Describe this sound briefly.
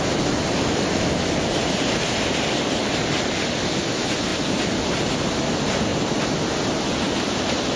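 Ocean surf breaking on a beach, a steady, loud rush of waves with no break.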